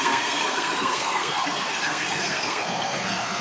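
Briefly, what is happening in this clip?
Small waterfall cascading down a sloping rock face: a steady rush of falling water.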